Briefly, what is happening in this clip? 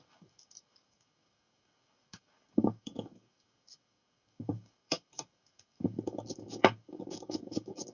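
An aluminium alternator end housing being handled on a cloth-covered table: scattered light clicks and knocks as it is touched, gripped and shifted.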